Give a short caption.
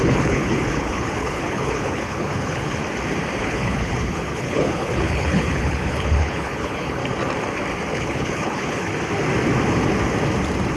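Steady noise of wind and sea surf.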